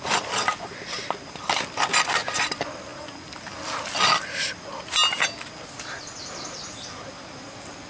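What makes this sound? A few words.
food handling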